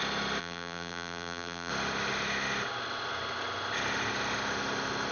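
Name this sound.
milling machine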